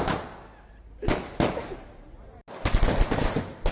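Firecrackers going off: sharp, loud cracks, a few spaced apart in the first half, then a rapid string of bangs crowding together in the second half.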